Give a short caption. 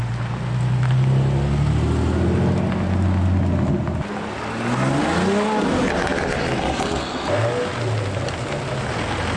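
Engines of cars pulling away one after another.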